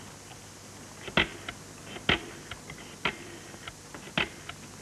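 Telephone being dialled: a string of sharp clicks about once a second, with fainter ticks between them.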